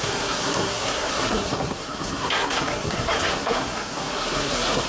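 Crab boat's engine and hydraulic pot hauler running steadily over wind and waves as the pot line is hauled in, with a few short higher-pitched sounds about halfway through.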